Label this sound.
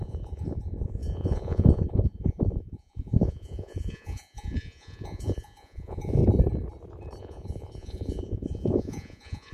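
cowbell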